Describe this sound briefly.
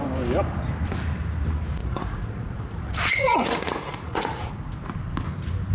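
Tennis rallies on a hard court.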